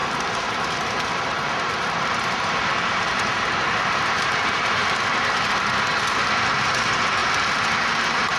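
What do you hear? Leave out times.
Steady hiss of heavy snow falling.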